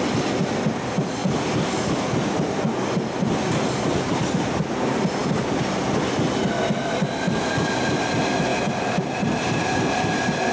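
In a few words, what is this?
electric train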